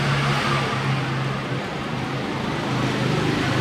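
Steady road-traffic noise with a low engine hum that swells and fades.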